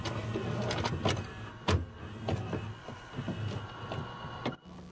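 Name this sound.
knocks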